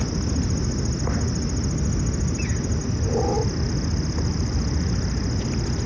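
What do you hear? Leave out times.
Outdoor lake ambience with a steady low rumble and a constant high-pitched drone. A scattering of faint clicks and water drips comes through as mute swans feed with their heads underwater.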